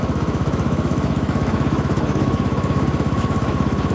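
Small engine of a motorized rail skate trolley running steadily under way, with a rapid, even chugging pulse and a faint steady high tone over it.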